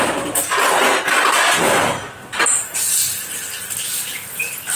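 Kitchen clatter of dishes and a glass being handled on a counter, loudest in the first two seconds, with a sharp clink about two and a half seconds in.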